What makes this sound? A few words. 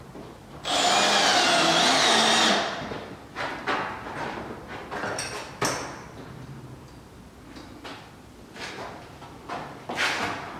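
cordless drill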